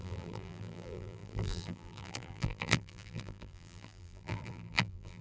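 Plastic dashboard trim around a Ford Fiesta's centre display being pried loose: irregular sharp clicks and snaps as the clips let go, the loudest about four and a half seconds in.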